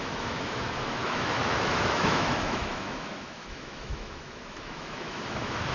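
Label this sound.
ocean waves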